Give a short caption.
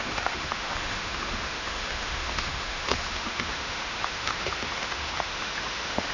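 Steady rain falling on leaves: an even hiss with many separate drops ticking.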